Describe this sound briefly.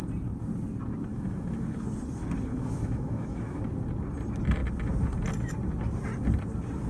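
Cable-hauled funicular car running up its incline, a steady low rumble heard from inside the car.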